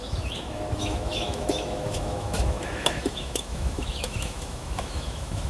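Footsteps of a hiker walking at a steady pace along a dry forest trail, about two steps a second, with leaves and twigs crackling underfoot.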